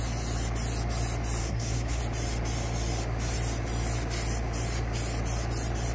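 Aerosol can of air-filter oil spraying a long, steady hiss onto a cotton-gauze K&N panel air filter, recharging it after cleaning. A steady low hum runs underneath.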